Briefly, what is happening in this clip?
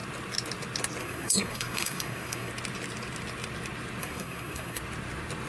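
Male degu giving its alarm call, the warning call of a male after mating.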